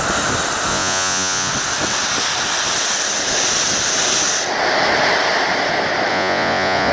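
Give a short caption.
Typhoon-force wind and heavy driving rain: a loud, steady rush of noise that shifts in tone a couple of times.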